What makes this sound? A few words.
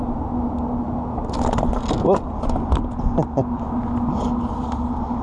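fish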